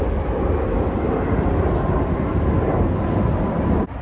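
Jet airliner's engines at takeoff power as it climbs away after departure: a steady loud rumble with a faint whine, mixed with traffic noise from a nearby highway. The sound cuts off abruptly about three and a half seconds in.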